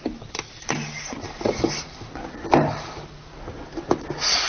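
Hands squeezing and working a soft silicone-rubber nightlight shell, trying to pull it off its plastic insert: a few sharp clicks, the loudest a little under three seconds in, then a brief rubbing scrape near the end.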